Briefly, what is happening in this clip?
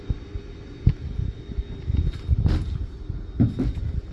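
Laser cutter's exhaust blower running with a steady low hum.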